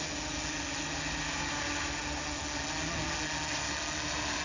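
Steady hiss of outdoor background noise with a faint, even low hum under it.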